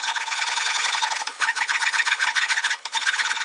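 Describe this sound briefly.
Hand file rasping along the edges of a fibreboard (MDF) plaque to round them over, in long runs of scraping strokes with a few short breaks.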